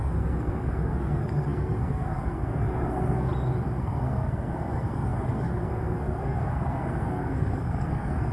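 Wind buffeting the microphone: a steady, low rumbling noise that swells and eases slightly.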